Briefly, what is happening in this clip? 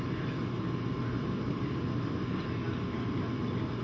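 A steady low drone of machinery with a hum in it, unchanging throughout.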